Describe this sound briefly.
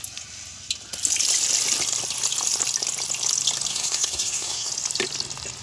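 Parboiled potato fingers sizzling as they deep-fry in hot oil in an aluminium kadai.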